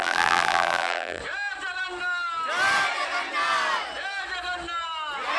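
Crowd of men shouting together in loud, repeated group cheers, rising and falling in pitch, about every two to three seconds.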